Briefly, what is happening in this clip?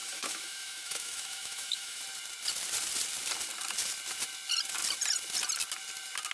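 Thin plastic sheeting crinkling and rustling as it is unrolled and handled, with scattered sharp clicks.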